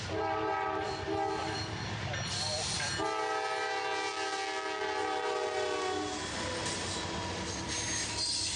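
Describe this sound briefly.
Norfolk Southern freight train led by two GE Dash 9-44CW diesel locomotives: the lead unit's horn sounds in several blasts.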